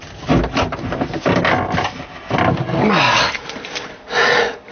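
Handling noises in a small fibreglass boat head: a few sharp knocks and clatters and some short rustles, as disposable gloves are pulled on.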